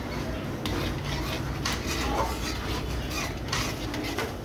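Flat metal spatula stirring and scraping thick tomato-onion gravy around a metal pan, soft scrapes with a few light clicks against the pan, working in the added water so the lumps dissolve.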